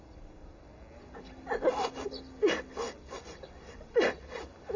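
A woman sobbing: a run of short, broken cries with gasping breaths in between, the sharpest about halfway through and again near the end.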